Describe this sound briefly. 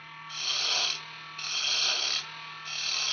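Wood lathe motor humming steadily while a turning tool cuts a spinning cedar blank in repeated passes.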